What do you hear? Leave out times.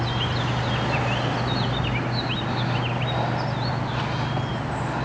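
Birds chirping in many short, quick notes throughout, over a steady low hum and a constant hiss of outdoor background noise.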